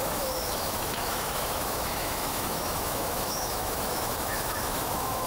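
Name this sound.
bird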